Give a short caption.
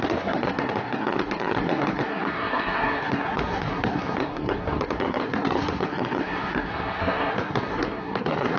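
Fireworks display: aerial shells bursting in quick succession, a dense run of sharp bangs that keeps going without a break.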